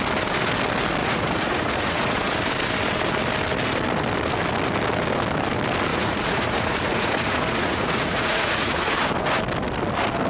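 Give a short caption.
Onboard sound of a TaG kart's 125cc two-stroke engine at racing speed, its pitch rising and falling as it accelerates and backs off through the corners, over heavy wind noise on the microphone.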